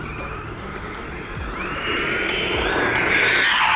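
Brushless motor of an XLF F11A 1/10 RC monster truck whining, rising in pitch and getting louder from about halfway in as the truck accelerates.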